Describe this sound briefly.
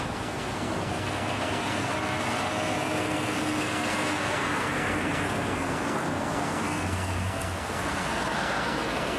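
Road traffic of heavy container trucks and motorbikes passing.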